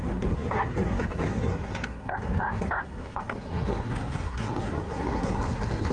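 Three quick turkey yelps about two seconds in, with fainter calls before them, over a steady background rustle.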